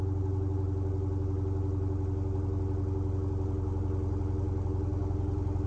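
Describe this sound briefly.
Dodge Challenger T/A's V8 idling steadily through its exhaust shortly after a cold start, a deep, even burble.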